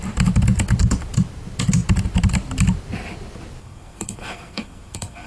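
Typing on a computer keyboard: a quick run of keystrokes for about three seconds, then a few separate clicks.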